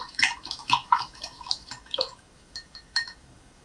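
A plastic spoon stirring sugar into water in a drinking glass: a quick, irregular run of light clinks against the glass with a little swish of water, dying away a little after three seconds in.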